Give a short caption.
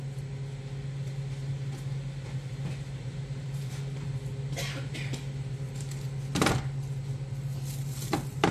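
Steady low hum of commercial kitchen equipment, broken by a few short knocks.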